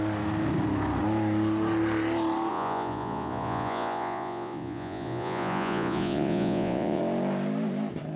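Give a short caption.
Historic rally cars (a Mk1 Ford Escort, a Mitsubishi Galant and a Subaru Impreza) driven hard through a tight bend one after another. Each engine note climbs as the car accelerates and drops sharply as it lifts off or changes gear.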